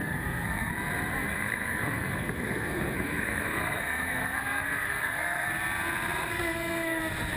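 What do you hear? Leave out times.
2004 Yamaha YZF-R1's inline-four engine running hard at track speed, heard through an onboard camera under heavy wind noise; the engine pitch climbs and drops several times as the throttle is opened and closed through the corners.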